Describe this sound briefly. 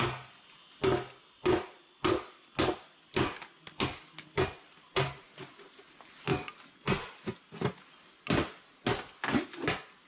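Machete chopping bamboo.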